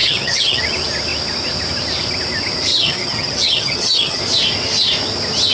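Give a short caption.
Steady high-pitched drone of an insect chorus.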